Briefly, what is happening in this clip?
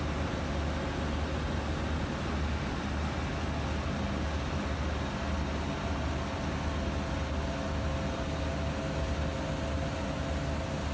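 ISEKI Japan 6123 combine harvester running in a rice paddy.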